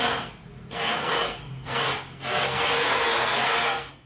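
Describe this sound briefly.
Small battery-powered 4WD RC drift car, an Auldey Toyota AE86, driven on a tabletop in repeated short bursts: its electric motor buzzes and the tyres scrub and slide across the table each time the throttle is blipped, with brief pauses between bursts.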